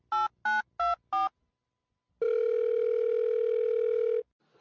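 Touch-tone telephone keypad dialing: about five quick two-tone beeps, then a pause and one steady ringing tone about two seconds long.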